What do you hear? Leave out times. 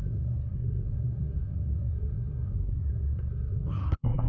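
Steady low rumble of a car's road and engine noise heard from inside the moving vehicle.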